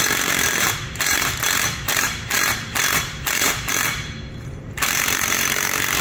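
Cordless power tool spinning a socket to run a nut down a bolt. It runs once for about a second, then in a string of about nine short trigger pulls, then runs again for over a second near the end.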